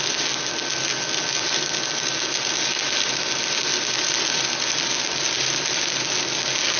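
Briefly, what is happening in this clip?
Stick-welding arc from a 1/8-inch 7014 electrode at 90 amps on a Forney Easy Weld 100 ST welder.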